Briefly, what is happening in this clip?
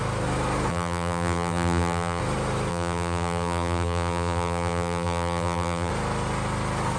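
Small gas engine of a log splitter running steadily.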